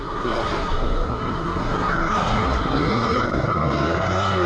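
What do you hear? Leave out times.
Enduro motorcycle engines: one runs at a steady low idle while another is revved up and down over and over, its pitch rising and falling, as the rider works it up a steep dirt slope.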